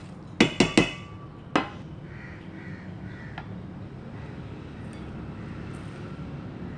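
A spoon clinking against the spice bowl while the dry spices are mixed: three quick sharp clinks with a short ring, then one more about a second later, over a low steady background noise.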